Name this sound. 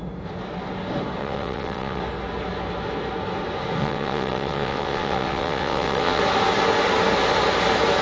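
fountain firework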